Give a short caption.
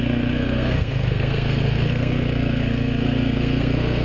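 Quad (ATV) engine running under throttle as it rides a muddy trail, heard from on board with a steady rushing noise over it.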